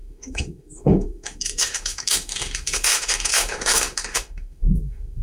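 Foil wrapper of a 2020 Donruss Elite football card pack being torn open and crinkled by hand: a dense run of crackling from about one and a half seconds in to about four and a half seconds, with softer rustles and taps of cards around it.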